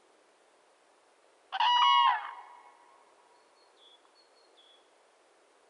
Sirutėnai, Lithuania, two cranes
A pair of cranes (Grus grus) welcoming fellow fieldrecordist...